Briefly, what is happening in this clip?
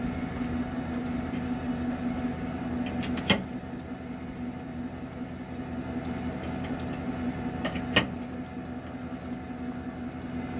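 Trailer safety chains being handled at a pickup's hitch.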